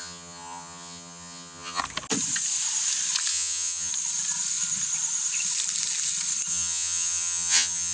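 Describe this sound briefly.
Outdoor bush ambience.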